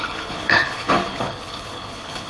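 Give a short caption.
A ladle knocking lightly against a glass mixing bowl while stirring crêpe batter: a few short clicks.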